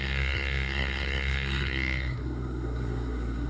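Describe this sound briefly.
Diamond DA40's piston engine and propeller droning steadily in flight, heard from inside the cockpit.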